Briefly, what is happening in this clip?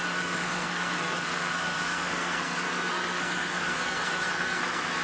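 Wood-Mizer LT35 portable bandsaw mill running steadily as its band blade saws through a hemlock log: an even engine hum with a steady high whine over it.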